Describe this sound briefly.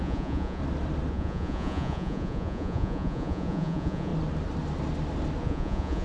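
Car driving along a road: steady engine and road rumble.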